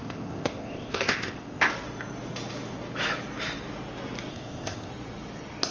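A clear plastic phone case being handled and fitted onto an iPhone 11 Pro Max: several sharp clicks and taps of plastic against the phone, the loudest about a second in. A steady low hum runs underneath.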